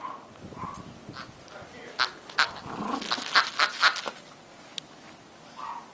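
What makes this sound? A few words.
dog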